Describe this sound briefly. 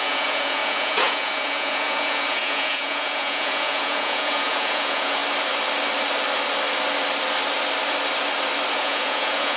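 Steady blower-like hiss with a faint hum from a stainless TIG welding setup, running unchanged whether the arc is lit or not.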